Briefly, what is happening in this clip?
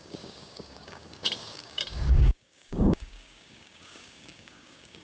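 Food-preparation sounds with no talk: a cleaver chopping onion on a wooden cutting board in a run of crisp knocks, with several heavy low thumps on the board.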